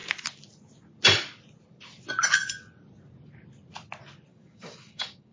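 Art materials handled on a desk: a run of small clicks and knocks, the loudest about a second in, with a brief squeak near the middle.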